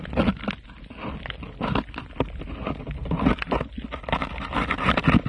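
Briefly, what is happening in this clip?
Underwater sound heard through a submerged camera.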